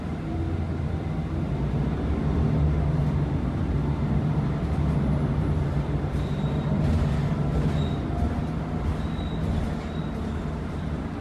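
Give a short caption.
Cabin sound of a 2019 Nova Bus LFS city bus.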